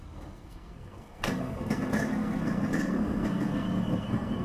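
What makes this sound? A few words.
motorcycle engine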